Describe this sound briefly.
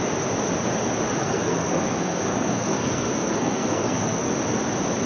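Steady outdoor background noise, an even hiss with a continuous high-pitched tone above it, without any distinct events.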